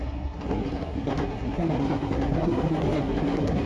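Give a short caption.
A train running on the rails.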